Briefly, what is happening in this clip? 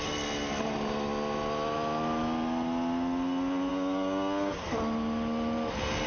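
1972 Kawasaki H2's 750 cc two-stroke triple engine, heard from the rider's seat, revving hard and falling back over and over: the pitch climbs under throttle and drops sharply at each gear change, several times. A steady rush of wind runs underneath.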